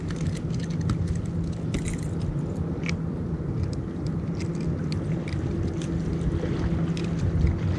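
A low, steady engine drone runs throughout, with scattered small clicks and taps as a caught bluefish is unhooked by hand from a metal spoon lure.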